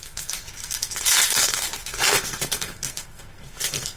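Crinkling and rustling of trading cards and their packaging being handled and sorted, with two louder rustles in the middle and a few small clicks.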